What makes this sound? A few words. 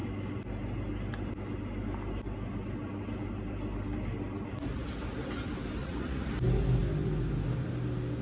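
rumble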